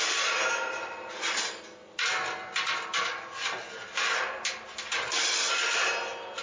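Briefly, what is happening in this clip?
Wire cooking grate knocking and scraping against the inside walls of a steel barrel smoker as it is lowered and set in place: a run of sharp metallic knocks with a few longer scrapes.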